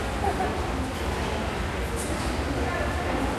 Ambience interior museum cafe
Interior of museum cafe with distant background voices and closer chair scrapes.
Ambience, background, environment, interior, museum, vox